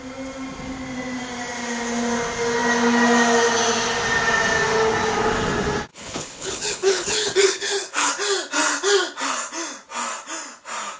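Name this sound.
breathing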